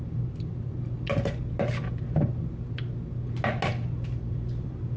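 A metal spoon clinking and tapping against a mixing bowl and countertop: about six sharp, separate clinks, the loudest two close together a little past the middle, over a steady low hum.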